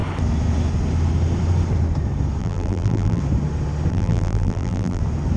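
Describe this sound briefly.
Motorcycle engine running steadily while riding in third gear, with wind noise on the microphone.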